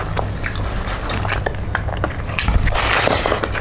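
Close-miked eating: chewing and biting of chicken feet and rice, with many wet mouth clicks and smacks and a louder noisy rush about three seconds in.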